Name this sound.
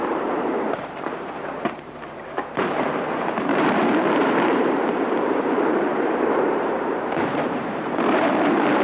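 fireworks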